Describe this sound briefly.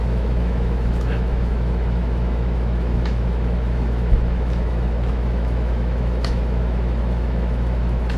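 Steady machine hum in a small room, like a fan or air conditioner.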